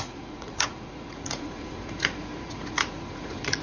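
Fingers pressing and poking into a large blob of green slime, making about six sharp popping clicks spaced evenly, a little under a second apart.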